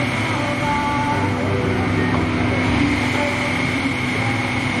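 Aerial ladder fire truck's diesel engine running steadily, with a constant high-pitched whine over it.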